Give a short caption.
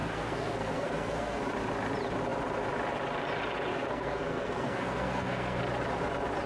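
German two-tone emergency sirens on ambulances and rescue vans driving past on an emergency run, mixed with engine and tyre noise.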